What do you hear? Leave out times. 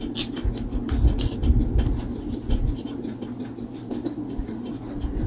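Close-miked eating sounds of a person biting and chewing margherita pizza: soft wet smacks and small crunches of crust, faint.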